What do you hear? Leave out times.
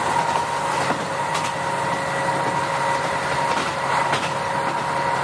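KiHa 40 diesel railcar running steadily at speed: a constant engine drone with a few held tones, and the wheels clicking over rail joints.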